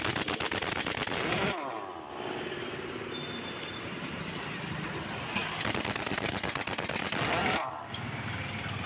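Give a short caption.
Pneumatic impact wrench rattling on a truck's rear wheel nuts in spells, over steady passing highway traffic.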